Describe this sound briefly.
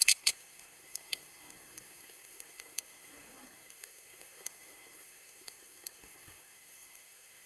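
Front-panel push buttons of an Advantest R6142 programmable DC voltage/current generator being pressed.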